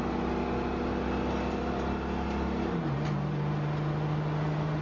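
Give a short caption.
Detroit Diesel 6V92TA two-stroke V6 turbo diesel of a 1990 Orion I bus running as the bus drives, heard from inside the cabin at the rear. The engine note holds steady for stretches and steps up and down in pitch several times.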